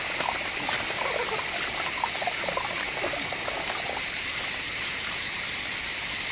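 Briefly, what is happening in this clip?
Steady outdoor background hiss, even and unbroken.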